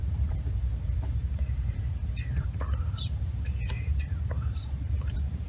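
A mechanical pencil scratching on paper in short strokes as a line of symbols is written, over a steady low hum.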